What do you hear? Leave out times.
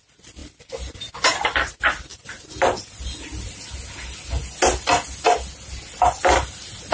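A metal slotted spoon knocking and scraping against a non-stick frying pan as chopped onions, tomato slices and green chillies are stirred.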